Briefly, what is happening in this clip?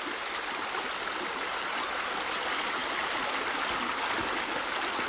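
Steady rush of water pouring from wall spouts into a swimming pool, an even splashing flow that stays level throughout.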